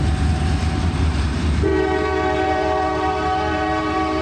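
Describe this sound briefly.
Diesel locomotive air horn on a passing double-stack freight train.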